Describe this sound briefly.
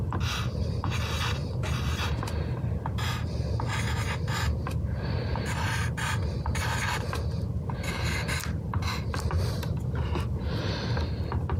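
Wooden pencil writing on paper: faint, short scratching strokes in quick irregular groups as numbers are written, with occasional light ticks of the lead against the sheet.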